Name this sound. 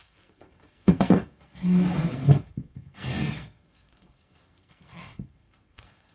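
staple gun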